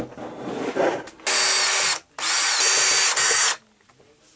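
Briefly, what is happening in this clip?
Power drill with a hex bit backing out the screws that hold the motor in an electric unicycle.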